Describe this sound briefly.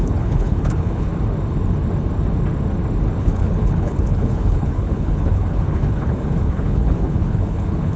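Steady low rumble of a car's engine and tyres heard from inside the cabin while driving slowly on a town street.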